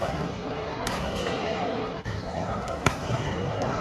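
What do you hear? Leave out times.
Badminton racquets striking a shuttlecock in a doubles rally.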